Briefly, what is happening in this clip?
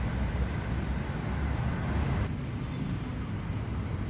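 Steady low outdoor rumble with no distinct events.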